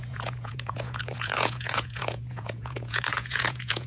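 Miniature dachshund crunching and chewing pieces of dry dog kibble, in irregular bursts of crunches about one and a half seconds in and again a little past three seconds.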